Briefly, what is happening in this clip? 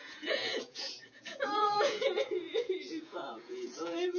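Women weeping over a coffin: sobbing and wailing in grief, with broken, tearful words.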